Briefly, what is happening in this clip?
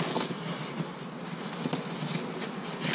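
Honeybees buzzing steadily around an open hive, with a few sharp clicks scattered through.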